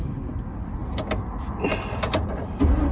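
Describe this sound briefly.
Low rumble of a pickup truck's engine heard from inside the cab, with a few sharp clicks and knocks.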